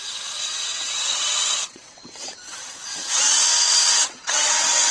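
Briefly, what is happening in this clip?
Cordless drill driving screws into 2x4 lumber.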